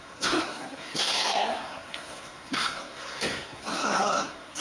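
A man coughing and groaning in several short bursts.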